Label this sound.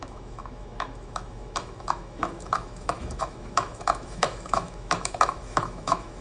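horse hooves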